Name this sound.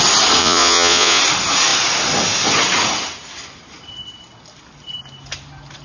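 pressure washer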